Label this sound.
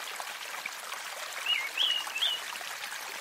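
stream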